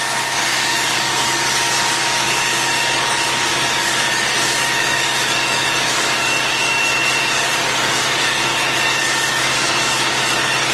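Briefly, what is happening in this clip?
Fire engine running steadily at one constant speed: a low drone with a steady high whine over it and a hiss beneath.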